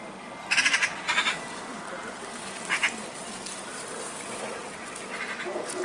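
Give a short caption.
Several short, harsh, rapidly pulsed animal calls.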